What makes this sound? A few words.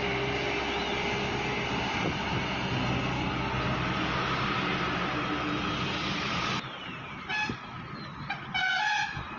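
road roller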